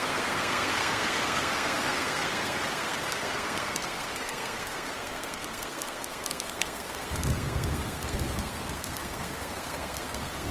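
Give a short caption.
Thunderstorm with heavy rain.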